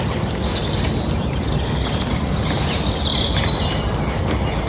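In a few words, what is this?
puppy footsteps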